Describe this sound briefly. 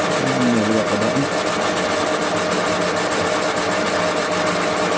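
Thompson boring bar running under power, its carbide cutter boring out the engine's cylinder: a steady machine whir with a fine, fast, even rasp and a constant high whine.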